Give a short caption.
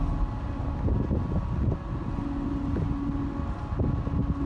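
Steady hum of a large moored ferry's onboard machinery, with faint held tones and low wind rumble on the microphone. Short irregular knocks or gusts break through now and then.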